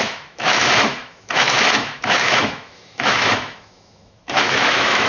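A food processor pulses about five times in short bursts, its blade chopping slivered almonds and superfine sugar, then runs steadily from about four seconds in, grinding them to a fine powder.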